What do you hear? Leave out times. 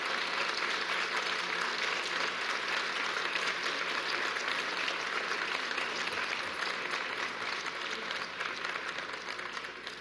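Audience applauding.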